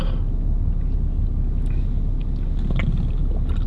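Steady low rumble inside a car cabin, with a couple of faint short clicks from handling a drink can about two and three seconds in.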